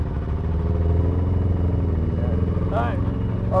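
Honda CBR125R's single-cylinder four-stroke engine idling steadily.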